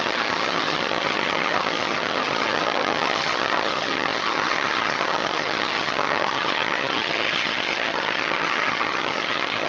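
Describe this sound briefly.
Steam locomotive hauling a train at speed, heard from the moving train: a steady rushing noise of exhaust, wheels on the rails and wind, unchanging throughout.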